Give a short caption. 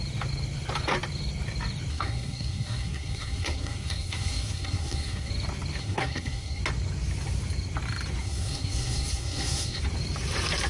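Crickets chirring steadily, with a scatter of sharp clicks and knocks from a folding camping table with a wooden-slat roll-up top and metal legs being unfolded and set up.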